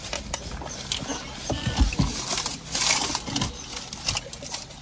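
Close-up eating sounds: chewing with small wet clicks and the rustle of a sandwich paper wrapper, with a couple of low thumps about two seconds in.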